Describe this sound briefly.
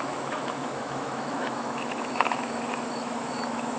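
Near quiet.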